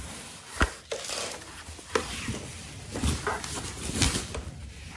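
Handling noise from unpacking a soundbar: a few scattered knocks and faint rustling of its packaging, the sharpest knock about a second in.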